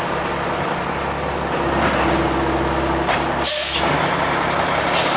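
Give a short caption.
Diesel engine of a semi tractor pulling a dump trailer running steadily at idle.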